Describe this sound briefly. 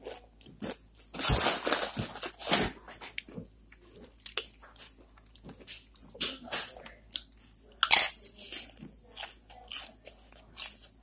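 Close-up crunching and chewing of tortilla chips, in irregular bursts of crackly crunches with quieter pauses between.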